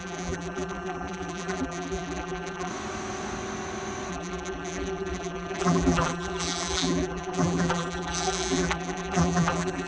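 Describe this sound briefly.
Mighty Viper VT-25B CNC turning center running, a steady machine hum with a few fixed tones.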